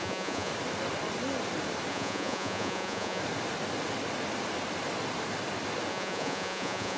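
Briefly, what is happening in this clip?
Steady rushing of a river below a bridge, an even hiss of flowing water.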